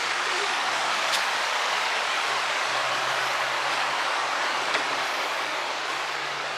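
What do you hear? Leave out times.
Steady rush of a shallow, rocky river running through riffles.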